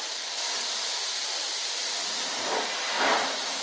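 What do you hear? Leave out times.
Compressed-air paint spray gun hissing steadily while spraying dark green camouflage paint.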